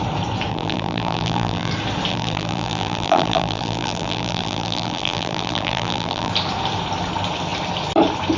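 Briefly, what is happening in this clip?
Fish frying in hot oil: a steady crackling sizzle.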